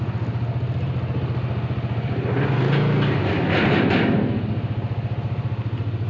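Vespa scooter engine running steadily, with a louder, noisier stretch about two to four seconds in.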